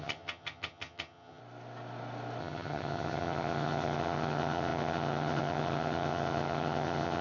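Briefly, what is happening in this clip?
Induction heater running while it brings small steel wire to a forge-welding heat in its coil: a steady electrical hum with several fixed tones.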